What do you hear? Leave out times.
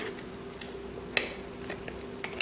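Plastic clicks and light scraping as a Canon kit zoom lens is handled and its snap-on lens caps are taken off.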